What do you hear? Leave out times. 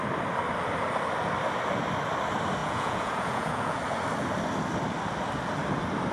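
Steady roar of jet airliner engines, with wind buffeting the microphone.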